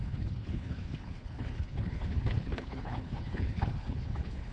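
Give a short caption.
Giant Reign full-suspension mountain bike riding down a dry dirt trail: tyres rolling over loose dirt and rocks with a steady low rumble, frequent clicks and rattles from the bike over bumps, and wind buffeting the microphone.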